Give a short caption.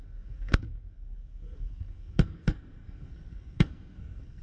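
Aerial firework shells bursting: more than a dozen sharp bangs at uneven intervals, some in quick pairs, over a steady low rumble.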